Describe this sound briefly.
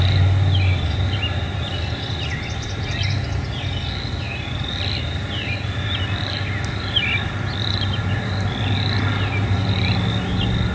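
Field ambience.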